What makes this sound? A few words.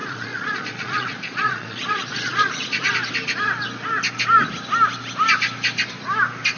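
bird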